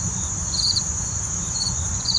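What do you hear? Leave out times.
Crickets chirping.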